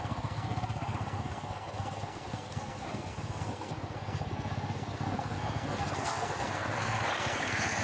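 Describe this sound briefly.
Motorcycle engine running steadily while riding, mixed with wind and road noise.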